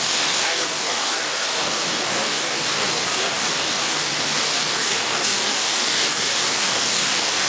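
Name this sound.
air flow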